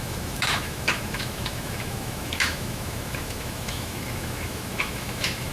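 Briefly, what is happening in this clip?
Mega Bloks plastic building bricks being handled and snapped together: scattered small clicks and ticks in short clusters.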